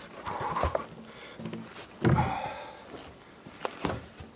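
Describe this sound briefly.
A heavy peeled log being manhandled onto a wooden sawhorse: a series of wooden knocks and thuds as the log bumps and settles on the timber support, with short stretches of scraping between them.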